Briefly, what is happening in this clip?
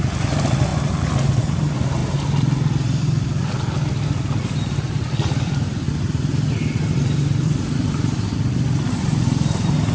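Steady low mechanical hum, with a few faint clicks.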